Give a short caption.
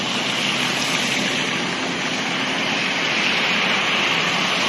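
Road traffic driving through standing floodwater: a steady hiss of tyres through water under the engines.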